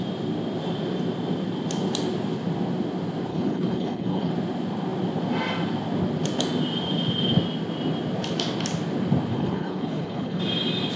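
Steady low background hum with a handful of faint sharp clicks from a computer mouse, some of them in quick pairs.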